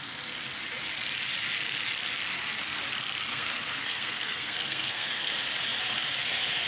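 Garden-railway model freight train running close past: a dense, even metallic clatter of many small wheels on the track, with the locomotives' motors and gearing, growing louder as the train goes by.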